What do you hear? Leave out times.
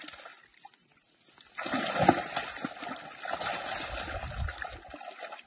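Water splashing: a few short splashes.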